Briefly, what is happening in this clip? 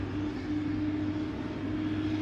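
Boeing 787 airliner's jet engines running at taxi power: a steady hum with one held low tone over a rushing haze.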